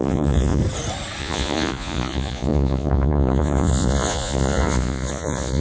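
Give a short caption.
Large radio-controlled cars driving hard over desert sand, with motor noise, tyres churning sand and wind on the microphone.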